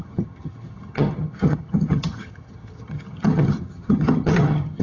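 A string of short knocks and clunks as a rubber drive belt is forced over a snowmobile's secondary clutch sheaves, loudest near the end.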